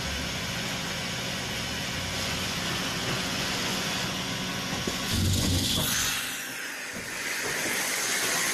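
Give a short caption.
Doosan NHP 6300 horizontal machining center running through an automatic pallet change.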